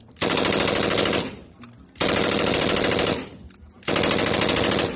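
Bipod-mounted machine gun firing three bursts of automatic fire, each about a second long, with short pauses between them.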